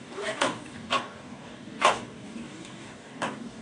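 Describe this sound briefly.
A dry-erase marker tapping and scraping on a whiteboard during writing: a dozen or more short, irregular clicks and taps against a faint room hum.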